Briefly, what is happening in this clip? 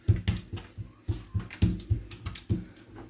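Oiled hands patting and pressing msemen dough flat against the counter.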